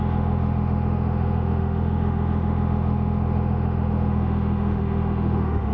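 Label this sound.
truck engine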